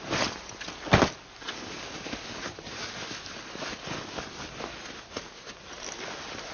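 Clothing rustling and scraping as dark trousers with a leather belt and a jacket are handled on a camouflage tarp, with many small clicks and one sharp knock about a second in.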